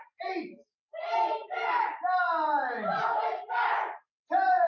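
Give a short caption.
A class of young martial arts students shouting in unison.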